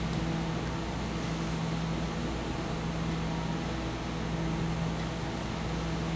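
Room tone: a steady low hum with an even hiss, like a fan or ventilation, and no other sound. A small click comes right at the start.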